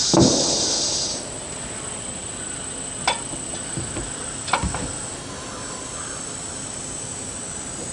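A high, steady insect buzz that cuts off about one and a half seconds in. A sharp click comes about half a second in, then a few light taps as a rubber seal ring and marker are handled against a plastic water tank.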